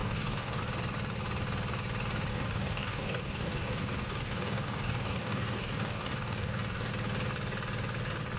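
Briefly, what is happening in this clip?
Boat engine running steadily, a constant low drone that holds the same pace and loudness throughout.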